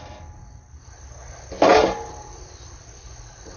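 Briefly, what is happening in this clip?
A few sharp clicks and knocks against a quiet background.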